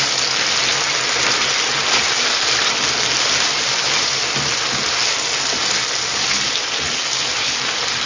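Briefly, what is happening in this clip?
Diced potatoes and chopped onion frying in oil in a shallow tagine pan: a steady sizzle with fine crackle throughout.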